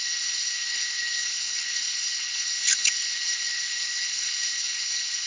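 Steady hiss with faint steady high tones. About three seconds in, two quick light clicks as fluxed copper pipe and fittings knock together while being fitted.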